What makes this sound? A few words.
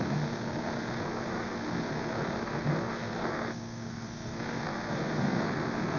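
aircraft engine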